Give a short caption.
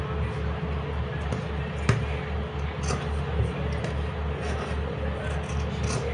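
Scissors snipping through cloth, faint.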